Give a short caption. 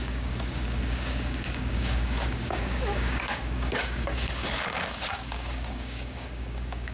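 Crinkly packaging being torn open and rustled by hand: irregular crackling and tearing, with louder bursts now and then.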